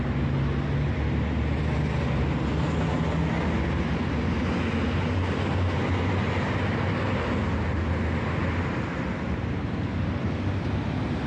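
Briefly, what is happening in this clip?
Street traffic: cars driving past with their engines running, several vehicles passing one after another over a steady road noise.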